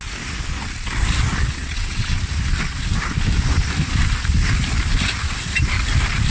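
Wind rumbling on the microphone, with scattered soft crackles and a brief high chirp about five and a half seconds in.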